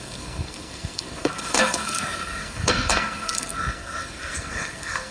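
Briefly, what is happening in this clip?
Pineapple chunks being pushed off a plate into a pot of curry sauce and stirred in with a wooden spoon. A few sharp clicks and knocks sound as the plate and spoon touch the pot.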